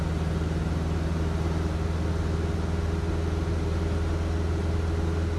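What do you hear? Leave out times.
Robin DR400 light aircraft's piston engine and propeller running steadily in cruise flight, heard from inside the cockpit as a constant low drone.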